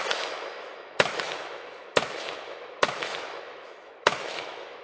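Five rifle shots fired at an uneven pace, about a second apart. Each shot is a sharp crack followed by an echo that dies away.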